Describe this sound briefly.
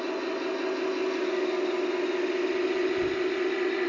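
Tamiya 1/16 full-option Tiger I's onboard sound unit playing a simulated tank engine through the model's small speaker, a steady running note whose pitch steps up and down a few times as the throttle changes, loudest late on.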